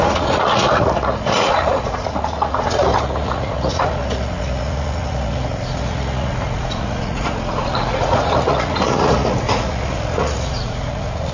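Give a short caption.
Excavator diesel engine running steadily while its steel bucket scrapes and scoops broken concrete paving blocks, the blocks clattering against each other and the bucket several times.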